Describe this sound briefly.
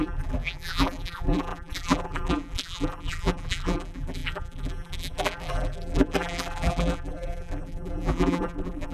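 Shaved ice dusted with milk powder being bitten and chewed right at a clip-on microphone: a dense, uneven run of crisp icy crunches.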